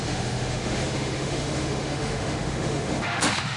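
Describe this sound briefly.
Tank engine running with a steady low drone.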